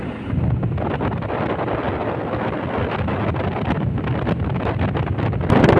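Wind rushing over the microphone on a moving motorbike, with the bike running underneath. The rush grows louder about five and a half seconds in.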